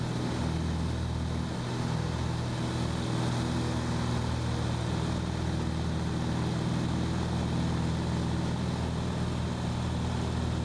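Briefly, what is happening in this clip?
Single-engine light aircraft's piston engine and propeller droning steadily in flight, heard from inside the cabin.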